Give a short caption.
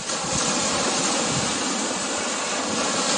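Ocean surf breaking and washing up a sandy beach.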